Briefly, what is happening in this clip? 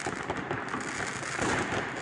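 A dense, unbroken barrage of fireworks and firecrackers going off from many places at once, crackling and banging without pause.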